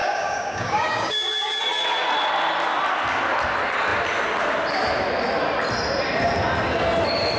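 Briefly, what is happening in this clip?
Basketball bouncing and being dribbled on a wooden gym floor during play, with sneakers squeaking and players' and spectators' voices calling out, all echoing in a large sports hall.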